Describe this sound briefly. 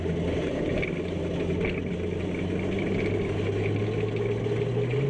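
Small banger car's engine heard from inside the stripped cabin, running and revving up and down as the car drives around the track.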